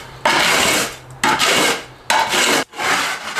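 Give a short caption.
A plastic scoop scraping and shovelling wet metal chips along the metal bottom of a CNC machine's coolant tank, making irregular gritty scrapes.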